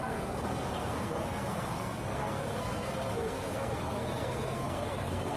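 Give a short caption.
Busy street ambience: steady motor traffic running by, with indistinct voices of people around.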